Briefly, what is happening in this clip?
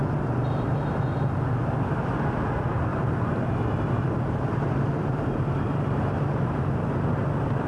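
Dense motorbike traffic heard while riding along with it: a steady rumble of many small scooter engines mixed with wind noise on the microphone.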